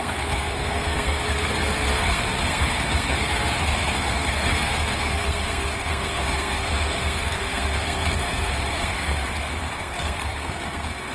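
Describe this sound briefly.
Snowmobile engine running steadily at trail speed, with a dense rush of wind and track noise.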